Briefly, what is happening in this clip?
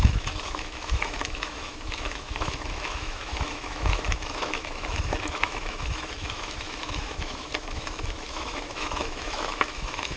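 Mountain bike rolling over a gravel dirt road: tyres crunching.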